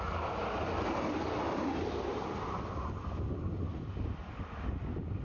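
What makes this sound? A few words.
train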